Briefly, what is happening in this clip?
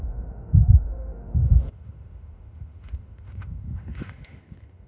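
Cordless rotary hammer drilling into asphalt.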